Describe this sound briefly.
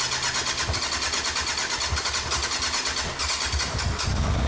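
Yamaha FZR600 inline-four cranking over on its electric starter, with no choke, after about 20 years of sitting. It cranks in two attempts.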